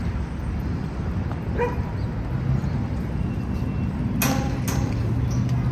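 A dog barking a few times: a short pitched yelp about one and a half seconds in, then two sharper barks about half a second apart, over the steady low rumble of city street traffic.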